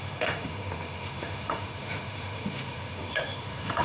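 Wooden spoon stirring meat in a clay cooking pot (handi), with a few sharp knocks of wood against clay.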